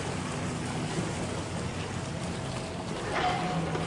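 Runaway motorboat's engine droning at speed across the water, with wind on the microphone. About three and a half seconds in, a sudden loud noise as the boat strikes the dock.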